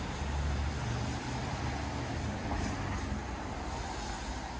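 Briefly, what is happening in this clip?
City street traffic on wet asphalt: a low vehicle rumble throughout.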